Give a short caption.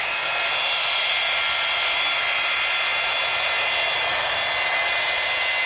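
Boeing 727's three Pratt & Whitney JT8D turbofan engines running on the ground as the jet turns on the runway: a cluster of high whining tones over a steady jet noise.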